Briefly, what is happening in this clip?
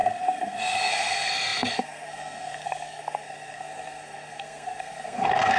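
Scuba diver breathing through a regulator underwater.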